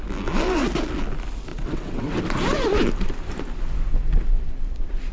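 Zipper on a fabric pet carrier pulled open in two long strokes, about half a second in and about two and a half seconds in, each a scraping sound that rises and falls in pitch. In the last couple of seconds a cat crunches dry kibble from a bowl.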